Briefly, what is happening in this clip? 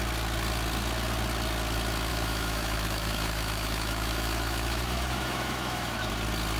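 1988 Massey Ferguson 35 tractor's diesel engine working under load, pulling a 14-disc harrow through hard ground, running steadily with slight swells and dips.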